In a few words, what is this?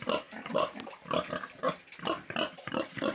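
pig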